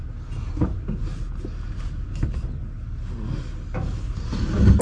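Soft knocks and rubbing from the brake pedal of a 1955 Chevy 6100 being pumped during brake bleeding, with a louder clatter near the end. The pedal only half firms up because brake fluid is leaking out of the system.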